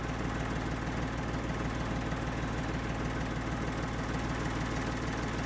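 Farm tractor engine running steadily at a constant speed.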